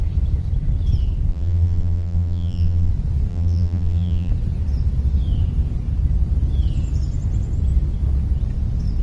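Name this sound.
bird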